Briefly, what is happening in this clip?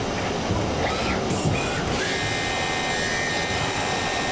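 Miyano BNA-42SY CNC lathe milling a turned part with a live-tool end mill on its Y axis.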